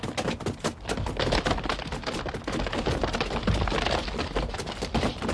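A dense, irregular volley of sharp bangs and cracks, several a second, with no let-up.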